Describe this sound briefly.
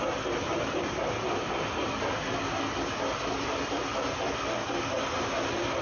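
Three-rail O-gauge model trains running on the layout: a steady mechanical running and rumbling of the model locomotives and cars on the track. A smoking model steam locomotive is among them.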